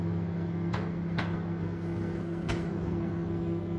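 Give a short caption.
Microwave oven running with a steady hum while popcorn kernels inside start to pop.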